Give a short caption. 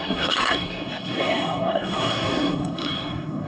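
Sporadic sharp laser tag blaster shots and brief indistinct voices over a steady low outdoor background.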